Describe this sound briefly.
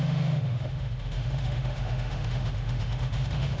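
Rock buggy's engine working under load at crawling speed, its revs rising and falling repeatedly as it climbs a rock ledge.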